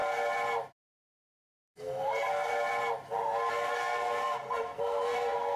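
Steam whistle blowing a chord of several notes at once, with steam hiss: a short blast that stops about a second in, then after a pause three long blasts run almost together.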